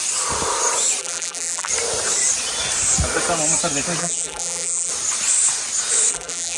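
Insects chirping in a high, regular pulse, about two a second, louder in the second half, over footsteps on a dirt trail and a brief voice in the middle.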